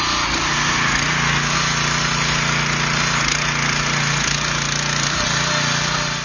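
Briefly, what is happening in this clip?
A motor-driven log splitter hums while several sharp cracks ring out as logs are split.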